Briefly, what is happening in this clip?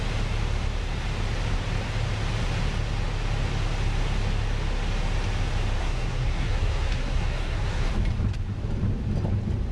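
Cabin noise of a Piper PA-28 single-engine light aircraft landing: a steady engine drone and rush of air.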